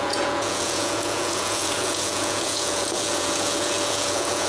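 Diced apple sautéing in ghee in a nonstick frying pan: steady sizzling with a few light spatula taps, over a steady low hum.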